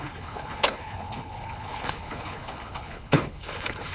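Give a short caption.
Car doors being handled and shut: a series of sharp knocks and thuds.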